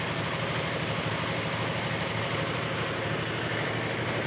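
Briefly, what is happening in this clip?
Stationary single-cylinder diesel engine that drives a soybean grinder, running steadily at a constant speed.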